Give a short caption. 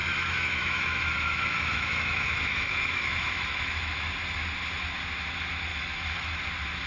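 Engine and propeller of a small gyroplane (Gyrobee) running steadily.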